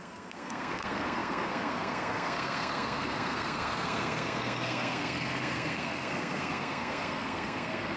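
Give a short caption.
A road vehicle passing.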